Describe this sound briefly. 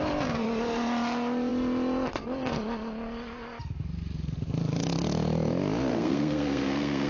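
Cross-country rally cars driven hard on dirt tracks, one after another. Their engines rev high and drop back at each gear change.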